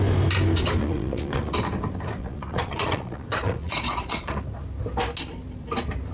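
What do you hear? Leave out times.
Metal clinks and clicks of a crankcase splitter tool being fitted and turned on a Kawasaki Ninja RR two-stroke engine's aluminium crankcase as the two halves are split apart.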